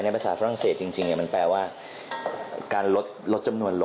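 A wooden spatula stirring chopped vegetables and herbs in a stainless steel pot of reducing sauce base, under a man's talking.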